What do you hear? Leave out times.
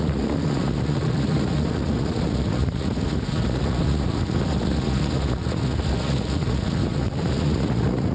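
A DJI Flame Wheel F550 hexacopter's brushless motors and propellers, heard up close from a GoPro mounted on the frame: a loud steady buzz whose low hum wavers in pitch as the throttle changes, mixed with wind on the microphone.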